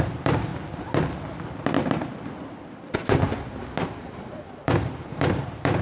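Aerial firework shells bursting: about a dozen sharp bangs at uneven intervals, some in quick pairs and triples, each trailing off in an echo.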